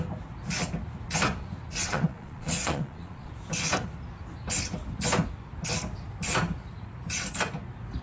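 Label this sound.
ratchet wrench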